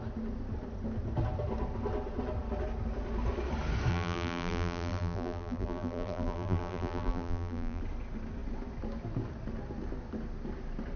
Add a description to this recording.
Today it was very hot and humid in Brussels. As we passed near to the Beurs, we heard amazing Djembe sounds and some guys had gathered on the steps to do amazing African drumming. We were on the other side of the street, and at one point I became fascinated by the way that the drumming sound intermittently dissolved into, and rose out, from the sound of the traffic. Even though it was a very busy, loud street, you can still also hear very slightly the applause of the sleepy folks sat on the steps near the drummers, hypnotised a little bit by the repetitive sound and the languid heat of the day. Recorded with EDIROL R-09 and simply the onboard microphones. Listen out for the nice bicycle bell passing by.